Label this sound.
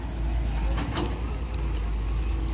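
excavator engine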